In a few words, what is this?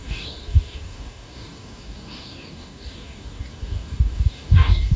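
wind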